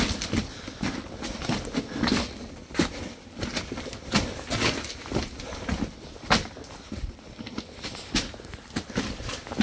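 Loose rock rubble crunching and clattering as someone scrambles over the infilled floor of a mine level, with irregular sharp cracks and knocks of shifting stones several times a second.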